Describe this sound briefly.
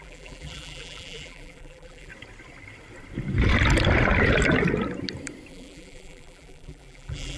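Scuba diver breathing through a regulator.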